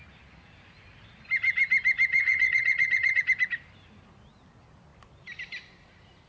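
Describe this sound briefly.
Small birds singing.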